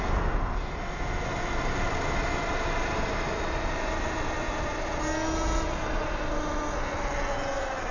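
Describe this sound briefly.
Talaria Sting electric motorbike's motor, run by a GLE BAC8000 controller, whining under hard acceleration.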